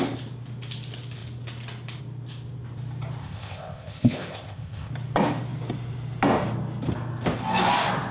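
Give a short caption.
A series of separate knocks, clicks and handling noises as an aluminium carrying case is set down on a car's hood and handled, over a low steady hum.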